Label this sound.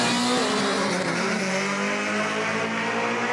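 race car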